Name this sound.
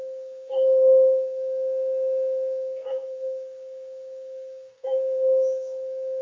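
chime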